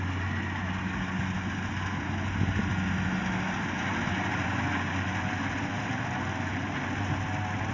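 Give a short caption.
Kubota DC-70 combine harvester's diesel engine running steadily while it harvests rice.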